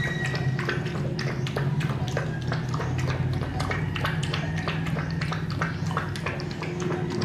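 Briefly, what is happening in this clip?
Puppies lapping milk from a plastic bowl.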